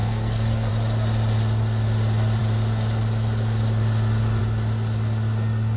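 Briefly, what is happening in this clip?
Terex CR552 asphalt paver's diesel engine running at a steady speed, a constant even hum under the noise of the paving work.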